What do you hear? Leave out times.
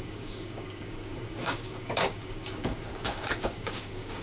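Cardboard trading-card box handled and packs pulled out of it, with scattered taps and clicks.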